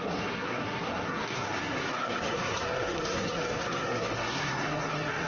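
Diesel construction machinery, an excavator and a wheel loader, running with a steady engine hum. A held whine comes in the middle, with some scattered clatter.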